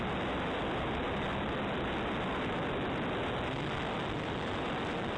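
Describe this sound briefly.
Loud, steady wind rush over the microphone of a small camera mounted under an aircraft's wing in flight, with a low drone from the aircraft's motor and propeller.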